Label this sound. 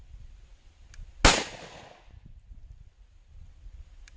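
pistol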